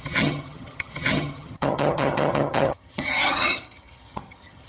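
Cleaver mincing fresh ginger on a wooden cutting board: two separate chops, then about a second of rapid chopping at roughly nine strokes a second. Then the blade scrapes the minced ginger together across the board.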